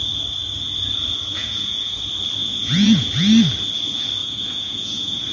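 Two short squeaks about two and a half seconds in, each rising then falling in pitch, as a wall cupboard door is swung open, over a steady high-pitched cricket trill.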